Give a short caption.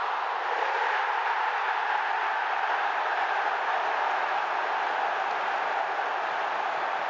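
Large football stadium crowd cheering and applauding a home goal.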